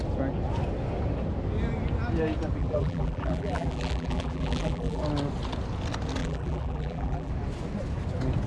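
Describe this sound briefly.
A steady low rumble of wind buffeting the microphone across an open field, under faint voices of people nearby. A few sharp knocks and clicks come from handling.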